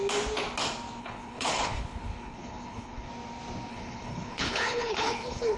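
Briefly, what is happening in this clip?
Air hockey game: a plastic puck and mallets clacking in a string of sharp, irregular knocks as the puck is struck and rebounds off the table's rails, over a steady hum.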